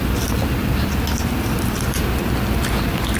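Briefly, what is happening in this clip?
Teething puppy gnawing a raw carrot held in a hand: faint, irregular crunching and clicks of teeth on the carrot.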